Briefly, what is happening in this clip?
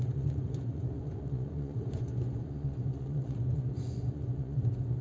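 A car driving along city streets, heard from inside the cabin. The engine and tyres make a steady low rumble, with a constant hum over it.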